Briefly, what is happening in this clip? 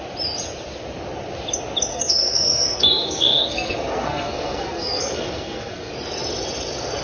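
Small birds chirping in two spells of quick, high repeated notes over a steady low background noise.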